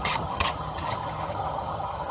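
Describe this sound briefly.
A deck of playing cards being shuffled by hand, faint, with scattered soft clicks and flicks of the cards.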